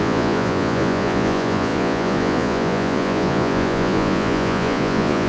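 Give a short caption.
Glacier-fed river rushing fast over a gravel bed in a steady, even rush of water.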